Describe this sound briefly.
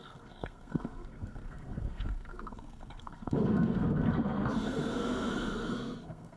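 A scuba diver's regulator exhaling underwater.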